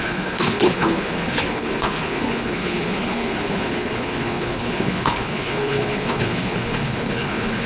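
A handful of short, sharp clicks, the loudest two close together about half a second in and a few lighter ones later, over faint steady room noise.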